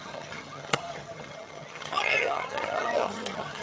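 A single sharp knock about a second in, a football being struck for a free kick, followed by shouting voices around the pitch.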